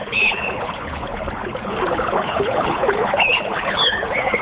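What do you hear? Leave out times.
Rushing river water over shallow rapids, a steady wash of noise.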